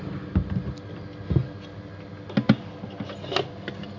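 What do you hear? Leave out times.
Plastic clicks and knocks as a black copier unit with blue handles is handled and stood upright against glass.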